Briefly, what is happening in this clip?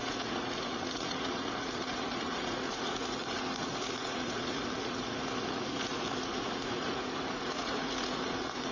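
Flux-cored arc welding the cap pass on a steel pipe joint: the arc crackles and hisses steadily and evenly, with a steady hum under it.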